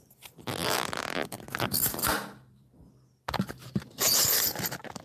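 Microphone handling noise: rubbing and scraping right on the microphone while the recording phone is moved and adjusted. There is a short scrape at first, then two longer stretches of scraping with a sudden dead gap of nearly a second between them.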